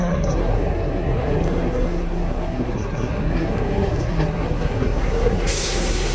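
Optare Solo bus's Mercedes turbodiesel engine and Allison automatic gearbox under way, heard from inside the passenger saloon as a loud, steady drone, with a faint high turbo whistle around the middle. A hiss lasting under a second sounds near the end.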